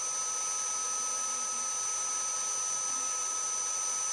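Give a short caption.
Milling machine spindle running steadily with a constant high whine while its drill bit cuts holes in a metal dial.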